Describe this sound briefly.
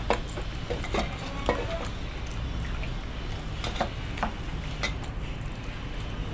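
Eating by hand from a steel plate: irregular light clicks and scrapes of fingers gathering rice against the metal.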